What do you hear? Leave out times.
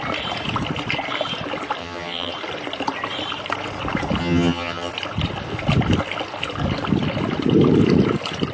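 Water trickling steadily into a backyard pond.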